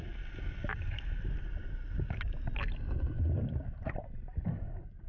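Underwater water noise: a low, steady rumble of moving water with scattered sharp clicks and pops.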